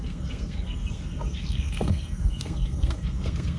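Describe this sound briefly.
Birds calling with short swooping chirps, repeated in runs, over a steady low rumble.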